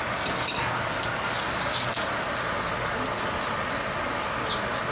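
Bonsai pruning shears snipping twigs and leaves of a red balete (Ficus virens) during a cutback: about five sharp clicks in the first two seconds or so, over a steady background hiss.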